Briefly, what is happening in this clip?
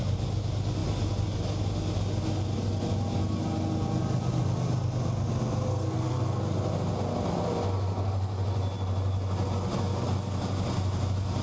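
CSX freight train going by close.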